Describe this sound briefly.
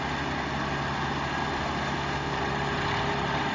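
Farm tractor diesel engines running under load in deep mud.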